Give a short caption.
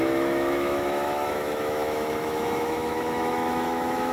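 Yamaha 70 hp outboard motor running slowly.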